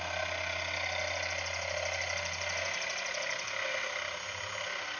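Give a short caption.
Cordless jigsaw cutting a curve through plywood roof decking.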